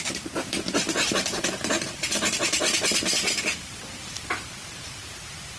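A dip-pen nib scratching across paper in quick short strokes for about four seconds, then stopping; a soft click follows.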